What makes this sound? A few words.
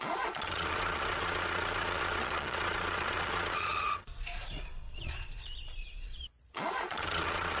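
tractor engine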